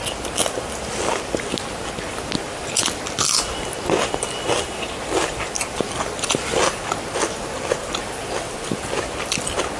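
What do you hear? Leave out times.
A person eating rice and curry by hand into a close clip-on microphone: chewing with scattered crunchy bites and soft clicks.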